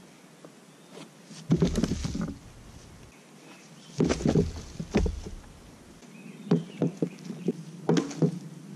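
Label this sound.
water pouring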